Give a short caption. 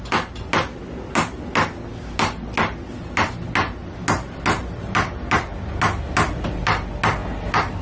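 Tok sen massage: a mallet knocking on a wedge held against the back in a steady series of sharp knocks.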